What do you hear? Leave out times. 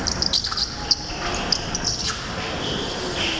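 Go-kart running at speed through the corners of an indoor track, heard from the kart itself as a steady noisy rumble.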